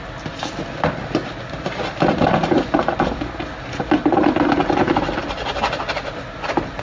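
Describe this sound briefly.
Rinsed green grapes tumbling out of a plastic colander into a plastic tub: hard plastic knocks.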